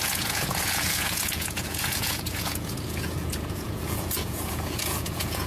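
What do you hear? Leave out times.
Crinkling and crackling of a plastic snack bag being handled and opened, irregular throughout, with a person chewing food.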